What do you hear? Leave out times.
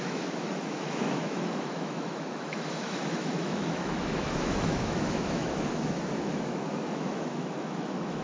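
Small sea waves breaking and washing up a sandy beach, a steady surf hiss.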